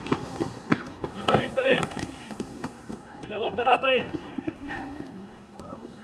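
Short high-pitched shouts of voices around a youth football pitch, in two bursts about one and a half and four seconds in, with scattered sharp knocks in between.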